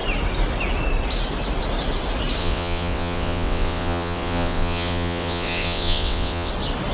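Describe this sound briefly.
Several birds chirping and singing over steady outdoor background noise with a low rumble.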